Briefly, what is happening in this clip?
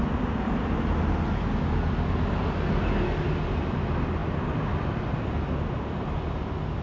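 City road traffic at rush hour: a steady stream of motorbikes and cars passing close by, engines humming over tyre noise.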